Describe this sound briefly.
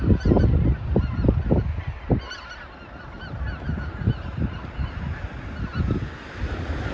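A large flock of geese calling in flight.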